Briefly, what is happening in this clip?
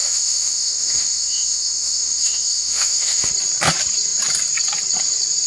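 Steady, high-pitched chorus of insects.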